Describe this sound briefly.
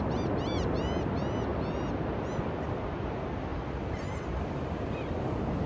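Steady ocean surf with wind noise. Over it a flock of birds calls.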